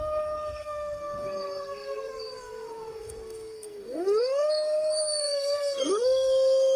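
Several gray wolves howling together. A long howl sinks slowly in pitch as a lower one joins it; about halfway through, fresh howls swoop up and hold, and the chorus grows louder.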